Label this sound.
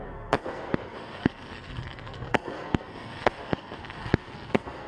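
fireworks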